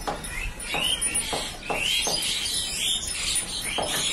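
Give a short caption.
Chalk tapping and scratching on a chalkboard in short irregular strokes as words are written, with short high chirps of small birds throughout.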